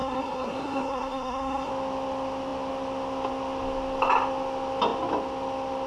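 A steady hum with several even tones, broken about four seconds in by a short clatter and then two light knocks, as things are handled on the kitchen counter.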